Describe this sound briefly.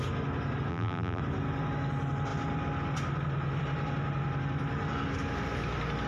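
Heavy diesel engines running steadily aboard a car ferry: an even low drone with a constant hum over it, and a few faint clicks.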